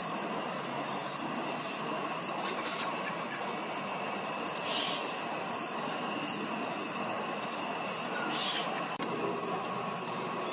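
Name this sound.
cricket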